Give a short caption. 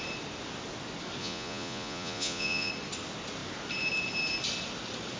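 Railway station card readers beeping as passengers tap their fare cards to pass the gates.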